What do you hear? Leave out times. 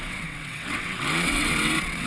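A motocross dirt bike engine heard close up from a camera on the rider's own bike. It revs up and down again and again as the rider works the throttle over the track, over a steady rush of wind, with a few sharp knocks.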